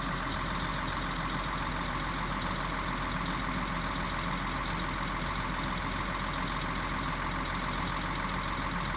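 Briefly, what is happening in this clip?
A DAF XF lorry's diesel engine runs steadily, driving the hydraulics of its lorry-mounted loader crane as the crane lifts a load.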